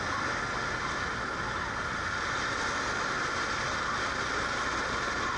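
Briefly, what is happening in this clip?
Steady rushing and sloshing of floodwater churned up as a motorcycle and the traffic around it wade through a flooded street.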